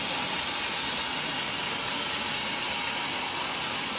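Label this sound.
band sawmill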